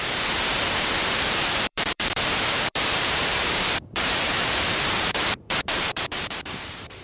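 Hiss of television-style static, broken by sudden split-second dropouts that come faster and faster near the end before the hiss fades out.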